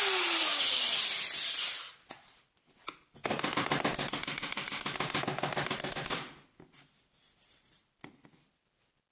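Small electric sanding tool with a disc sanding the hardened styrofoam patch on a PVC pipe, stopping about one and a half seconds in, its motor note falling as it winds down. After a pause, a hand-held blade scrapes quickly back and forth over the pipe for about three seconds, followed by a few light ticks.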